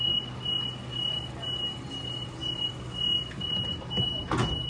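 Train door-closing warning: a string of about ten short, high beeps, roughly two a second, over the steady low hum of the stationary train. Near the end the sliding doors shut with one sharp thud.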